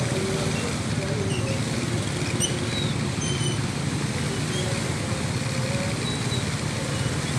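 Motorcycles running slowly through a flooded street, their engines mixed with the wash of floodwater around the wheels, in one steady noise.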